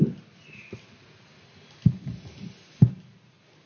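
Dull, low thumps from someone moving and handling things at an altar, three of them about a second apart in the second half, with a thin high whine between the last two.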